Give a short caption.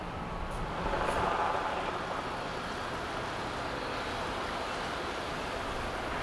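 Boat engines and water wash from boats passing slowly, a steady rumble.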